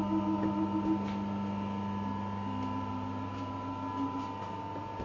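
Steady electrical hum of workshop machinery: a low mains-type drone with a couple of fainter higher whines above it, and a few light handling clicks.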